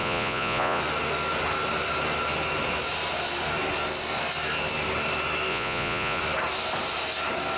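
Circular saw table running steadily and cutting wooden boards to length for pallets: a loud, even saw whine and cutting noise.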